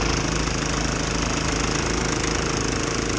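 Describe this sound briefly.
Husqvarna ST227P two-stage snowblower running steadily under load, its engine driving the auger and impeller as it chews through and throws snow.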